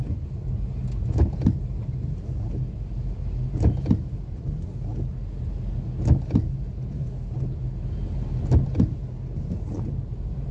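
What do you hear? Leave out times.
Inside a moving car on a wet, flooded street: a steady low rumble of engine and tyres on water.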